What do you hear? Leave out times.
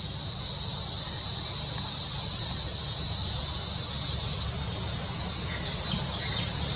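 Steady, high-pitched drone of an insect chorus in tropical forest.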